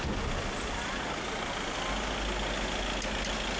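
Steady outdoor street noise with a low rumble and a brief thump just after the start.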